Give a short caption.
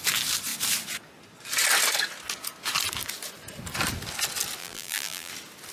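Long-handled loppers snipping through thin tree branches: a series of sharp snaps and clicks, with rustling and crackling of twigs and dry brush.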